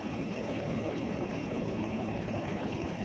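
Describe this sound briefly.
Steady noise of a parked jet airliner running on the apron, a continuous wash of sound with no breaks.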